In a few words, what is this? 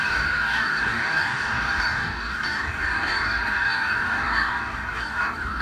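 model train sound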